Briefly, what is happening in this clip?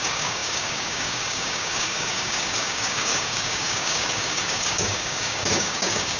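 Clicks and taps of a Honda XR500 carburetor and its small metal parts being handled and worked on at a workbench.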